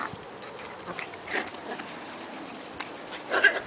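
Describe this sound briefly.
Puppies giving a few short yips while playing.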